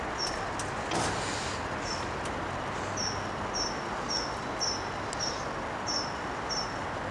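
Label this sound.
outdoor ambience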